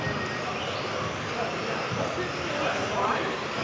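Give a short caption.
Several radio-controlled model cars racing around an indoor track, their motors whining up and down in pitch as they accelerate and brake, over tyre and hall noise.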